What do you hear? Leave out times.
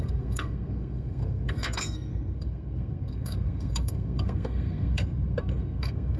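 Metal clinks and taps of an open-end spanner on the fuel-system fittings of a diesel truck engine, scattered through.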